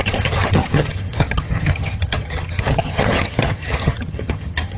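Crinkling and rustling of a plastic cereal bag being handled, in a run of irregular crackles.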